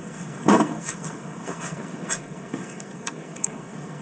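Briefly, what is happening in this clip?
Pneumatic brad nailer firing brads into a pine frame.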